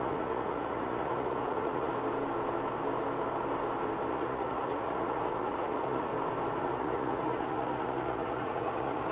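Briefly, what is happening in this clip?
CNC milling machine running steadily, its spindle motor and cutter working through a programmed cut.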